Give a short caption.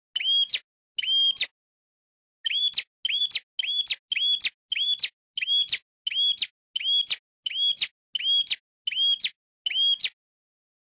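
Prinia (prenjak) calling.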